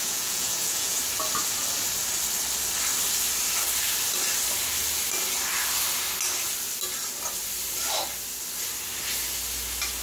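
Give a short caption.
Vegetables frying in oil in a metal kadai, sizzling steadily, as a perforated metal spatula stirs masala powders into them, with scattered clicks and scrapes of the spatula against the pan.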